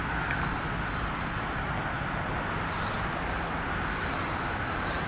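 Steady roar of road traffic on the bridge trestle overhead, with a few faint hissing patches about two and a half and four seconds in.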